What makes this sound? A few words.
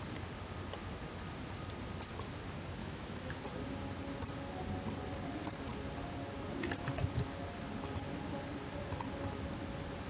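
computer mouse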